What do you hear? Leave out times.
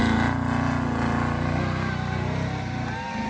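Off-road truck engine revving hard in a series of short rising bursts.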